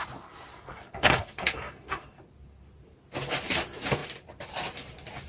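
Handling sounds of a plastic model kit's paper instruction sheet and parts: soft rustles and a few light knocks, busiest about three to four seconds in.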